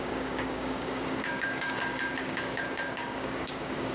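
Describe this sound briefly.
Kitchen noise of big boiling stockpots under scattered clinks and knocks of metal utensils against pots.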